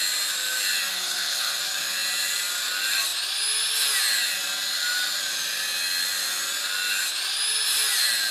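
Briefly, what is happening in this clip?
Electric angle grinder running with its abrasive disc grinding the steel edge of a lawn mower blade.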